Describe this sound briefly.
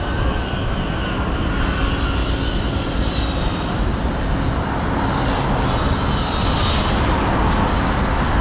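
Road traffic noise: steady vehicle sound with a low engine hum.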